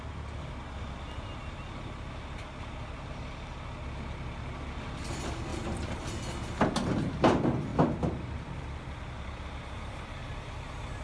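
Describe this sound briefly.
Heavy truck engine running steadily at idle.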